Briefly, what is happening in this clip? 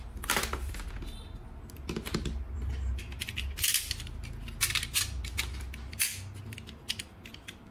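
Irregular sharp clicks and snips of hand tools at work, about a dozen spread unevenly.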